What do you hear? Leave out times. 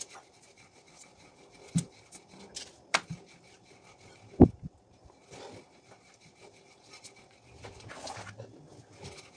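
Wooden rolling pin rolling out pastry dough on a board, with scattered sharp knocks and clicks of the pin and kitchen utensils against the board and short stretches of rubbing.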